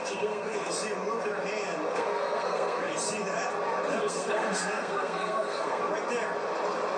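Football game broadcast playing from a television: indistinct announcer talk over a steady background noise.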